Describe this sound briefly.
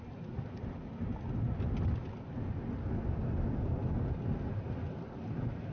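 Car driving along a winding road: a steady low rumble of road, engine and wind noise that rises and falls slightly.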